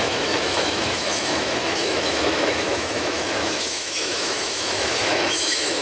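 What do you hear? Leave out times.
Freight cars of a CSX train rolling past at close range: steady rumble and clatter of steel wheels on the rails.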